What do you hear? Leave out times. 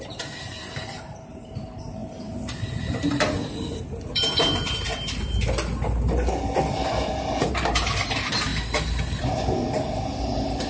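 Reverse vending machine taking in plastic bottles one at a time: a short beep.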